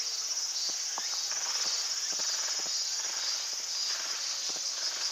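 Steady, high-pitched shrill of a summer insect chorus in dense vegetation, with faint scattered ticks.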